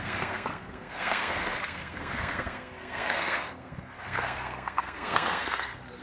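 Small waves washing on a sandy shore, swelling and fading about once a second, with wind on the microphone and a faint steady low hum underneath.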